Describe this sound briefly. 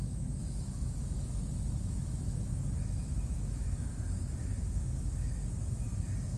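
Steady low outdoor rumble, like distant traffic or wind on the microphone, with a faint high hiss over it; no distinct event stands out.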